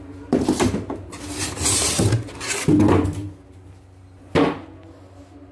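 Packing being handled: a plastic embroidery hoop shifted against styrofoam inside a cardboard box, making a run of scraping and rubbing noises from about half a second in, then one sharp knock about four and a half seconds in.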